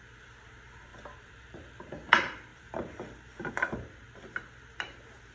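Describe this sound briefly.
Pieces of padauk and purpleheart hardwood knocking and sliding on a metal machine table as they are picked up, swapped and set down.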